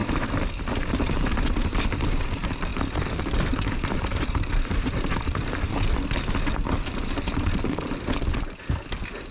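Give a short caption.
Mountain bike descending a steep dirt trail: a steady rush of tyre and trail noise with frequent clicks and rattles from the bike.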